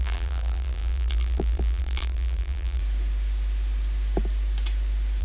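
A computer mouse clicking now and then, about eight short clicks, some in quick pairs, over a steady low electrical hum.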